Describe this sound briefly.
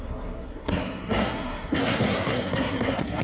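Paintball gunfire: a few scattered sharp pops.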